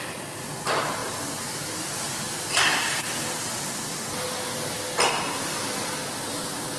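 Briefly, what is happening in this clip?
A series of about nine short, sharp knocks at uneven intervals, each with a brief metallic ring, over a steady background hum.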